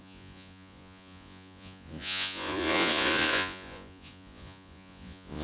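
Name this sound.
drawer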